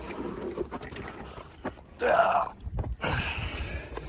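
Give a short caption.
Broken gaming chair being handled and lifted: scattered knocks and rattles from its plastic and metal frame, base and gas-lift column.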